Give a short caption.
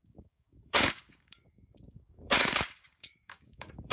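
Submachine gun fired on full auto in six short bursts of a few rounds each, the last burst the longest, with faint tinkles of brass between them.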